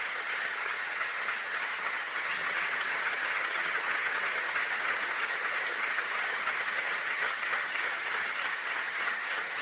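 A large audience applauding steadily after a talk ends: dense, even clapping from many hands that holds at a constant level.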